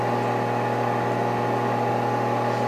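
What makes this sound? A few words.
electrical hum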